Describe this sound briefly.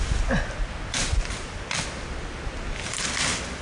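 Dry wood being cut and broken in brush.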